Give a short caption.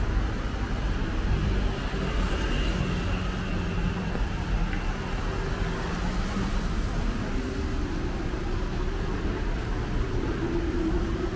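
City street traffic: a steady rush and rumble of passing cars and buses.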